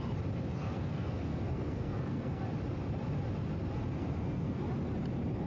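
Steady low rumble of an Airbus A321's jet engines and airflow heard inside the passenger cabin during the climb after takeoff.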